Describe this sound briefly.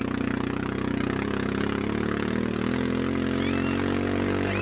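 Snowmobile engine running steadily under way close to the microphone, towing a sled at a fairly even speed.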